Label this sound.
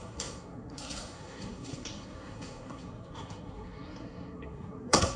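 trailer hitch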